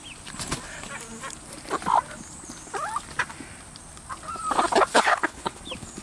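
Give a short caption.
A flock of backyard chickens clucking and calling continuously as they crowd in to be hand-fed.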